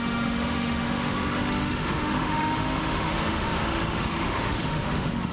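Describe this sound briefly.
Wissota Street Stock race car's V8 engine at racing speed, heard from inside the cockpit.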